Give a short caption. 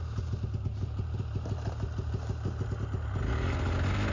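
Snowmobile engine idling with an even, rapid pulse.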